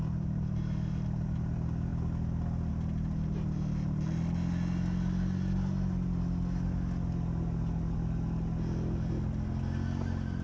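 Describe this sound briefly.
Off-road vehicle engine running under changing throttle, its pitch rising and falling again and again.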